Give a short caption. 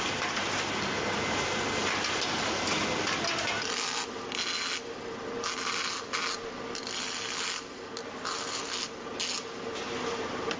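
Oyster-sorting conveyor machinery running with a dense clatter of oyster shells.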